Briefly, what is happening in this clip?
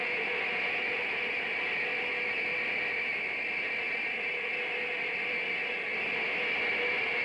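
A loud steady rushing noise with a hum running through it, heard as the submarine K XVIII dives.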